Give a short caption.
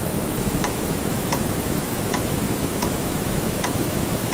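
Siemens & Halske electric pendulum master clock, built 1926/1927, ticking in an even rhythm.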